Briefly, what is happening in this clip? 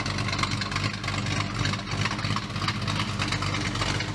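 1960 Studebaker Lark III's engine idling steadily, a constant low hum.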